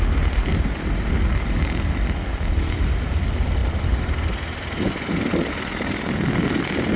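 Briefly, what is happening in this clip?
Twin-engine regional jet's turbofan engines running at takeoff power through the takeoff roll and departure, a loud steady engine noise with a faint whine on top.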